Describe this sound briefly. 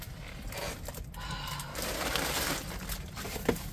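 Plastic packaging crinkling and rustling as a diamond painting kit is handled, with a couple of light clicks.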